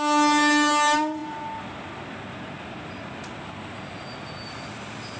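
WAP-4 electric locomotive's horn sounding one blast about a second long, which trails off, followed by a steady, even noise from the locomotive.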